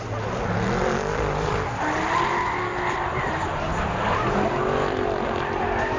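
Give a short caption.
Drift cars' engines revving up and falling back, with tyres squealing as the cars slide sideways in a tandem drift battle.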